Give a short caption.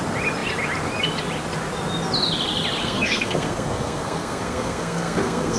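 Steady buzzing of insects, with scattered short high chirps over it.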